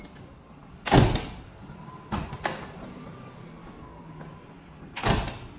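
Aluminium-framed glass folding door leaves pushed shut: a thud about a second in, two lighter clicks a little after two seconds, and another thud a bit after five seconds.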